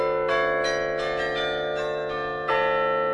Tournai, Belgique - Tournai carillon
Pascaline Flamme playing at the Tournai carillon, in the belfry. It's a beautiful instrument.
Tournai, Belgium